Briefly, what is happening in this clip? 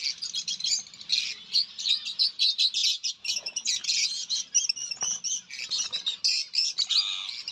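A flock of lovebirds chattering.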